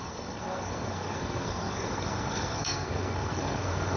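A small bird chirping repeatedly, short high chips about every half second. A single sharp click sounds near three seconds in.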